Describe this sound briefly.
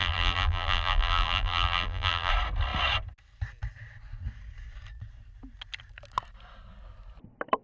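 Fly reel ratcheting in long runs with short breaks as a hooked fish is played on a bent rod, over a low wind rumble on the microphone.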